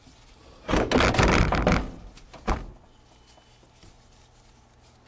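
A heavy AGM car battery being worked down into its tray in an engine bay: about a second of plastic case scraping and clunking against the tray and surrounding parts, then a single sharp knock as it settles.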